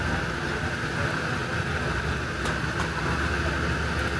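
Steady background din with a low hum, no single clear sound standing out.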